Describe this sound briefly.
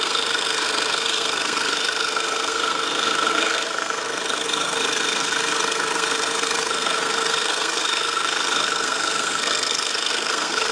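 Scroll saw running steadily, its fine 2/0 blade moving up and down as it cuts through a stack of three layers of 1/8-inch plywood.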